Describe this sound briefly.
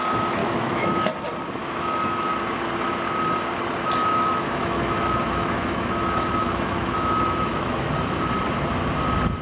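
International DT466 diesel engine running and driving the hydraulics of an Altec aerial bucket boom as the boom moves, with a steady hum.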